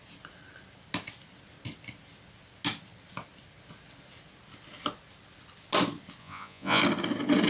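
A standard hook pick clicking against the pins of a Master Lock Excell 80mm Discus padlock while tension is held on the plug: about half a dozen small sharp ticks, a few seconds apart. A sharper click about five and a half seconds in, as the lock gives, is followed by a second or so of louder handling noise near the end.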